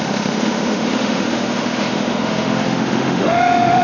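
HMT 3522 tractor's diesel engine running steadily at idle. About three and a half seconds in, a loud high whine rises quickly and then holds with a slight waver.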